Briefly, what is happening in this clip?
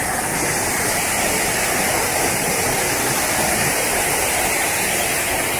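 Steady rush of a mountain creek and waterfall tumbling over rocks.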